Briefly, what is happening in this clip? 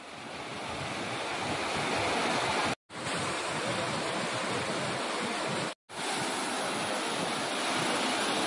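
Waterfall rushing over rocks into a pool.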